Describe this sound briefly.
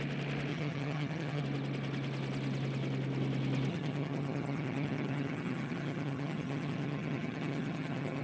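DJI Mavic Pro quadcopter's motors and propellers buzzing steadily as it comes in to land.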